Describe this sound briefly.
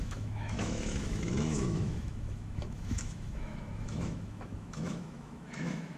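Stump grinder's small petrol engine running.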